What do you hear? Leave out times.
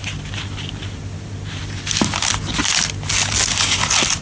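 Tissue paper and a paper label band rustling and crinkling as socks are handled in their box.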